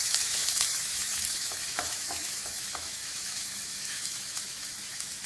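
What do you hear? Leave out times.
Sliced onions sizzling in a little oil in a nonstick kadhai as they are sautéed until soft. A wooden spatula stirs them.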